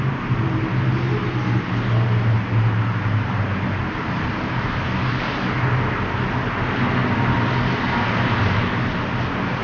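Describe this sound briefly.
Outdoor town ambience.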